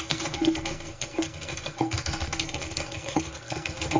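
Computer keyboard typing: a run of irregular keystroke clicks over a steady low hum.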